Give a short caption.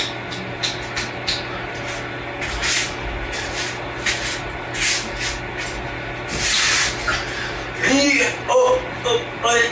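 44-inch Hunter ceiling fan running, its motor giving a faint steady low hum, with scattered light clicks.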